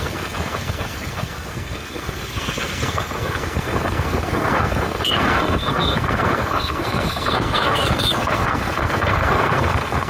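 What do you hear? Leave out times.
Steady noise of a vehicle moving along, with wind rushing over the microphone.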